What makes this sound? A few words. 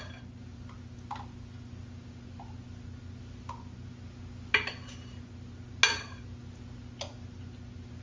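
ladle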